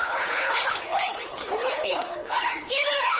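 Kindergarten children talking and calling out at once, many high voices overlapping in a steady classroom chatter.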